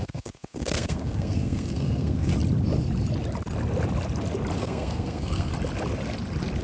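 Wind rumbling on the microphone over open, rippling sea water. There are a few sharp knocks about half a second in.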